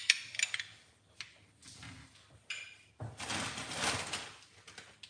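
Kitchenware being handled: a quick run of sharp clinks and knocks at the start, a few light knocks, then about a second and a half of rustling noise around the middle.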